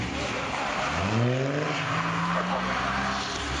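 Holden VY Commodore S's V6 engine revving hard as the car slides sideways on a wet surface, over the hiss of skidding tyres. The revs climb about a second in, hold, dip briefly just before the end and climb again.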